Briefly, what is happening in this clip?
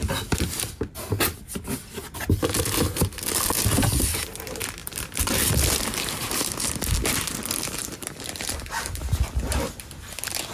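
A cardboard gift box being opened by hand and plastic-wrapped items lifted out: cardboard flaps scraping and tearing, and clear plastic packaging crinkling.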